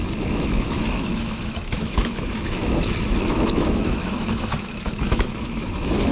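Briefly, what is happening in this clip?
Mountain bike riding fast down a dirt singletrack: a heavy rumble of wind on the microphone over the tyres rolling on dirt, with frequent small knocks and rattles from the bike over the bumps.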